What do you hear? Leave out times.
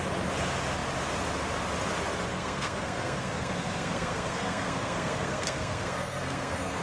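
Road traffic on a busy street: a steady wash of passing cars.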